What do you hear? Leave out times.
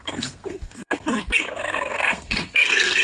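A French bulldog puppy growling and yapping in a string of short, rough, high-pitched bursts: a playful mock-fierce growl at a hand.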